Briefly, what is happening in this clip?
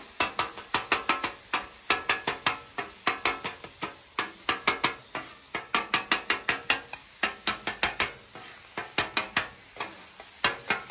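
Metal bench scraper chopping and scraping ground beef on a hot steel Blackstone griddle top.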